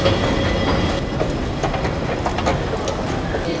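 Steady low rumble and clatter of machinery and rail noise in an underground metro station, with a few faint high tones over it.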